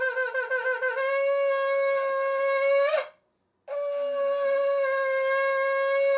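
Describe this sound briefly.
Shofar blown in two long blasts.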